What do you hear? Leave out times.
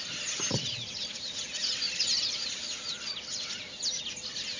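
Birds chirping over a steady high-pitched insect drone.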